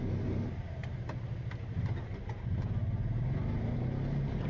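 Kawasaki Teryx4 side-by-side UTV's V-twin engine running steadily under way, a low pulsing rumble, with a few light clicks or rattles about half a second in.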